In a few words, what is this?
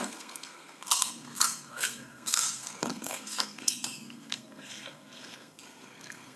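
fork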